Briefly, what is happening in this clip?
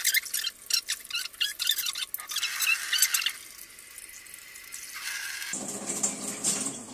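Kitchen tap running into a plastic bowl of coarse-ground corn as it is rinsed by hand, the water splashing and sloshing on and off.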